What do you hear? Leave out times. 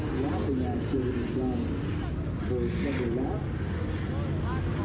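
DIRTcar UMP Modified race cars' V8 engines running at speed around a dirt oval as the field laps past. The sound holds steady throughout, with voices over it.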